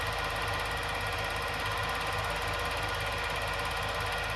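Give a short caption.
Steady mechanical whir with hiss and a low hum, unchanging throughout.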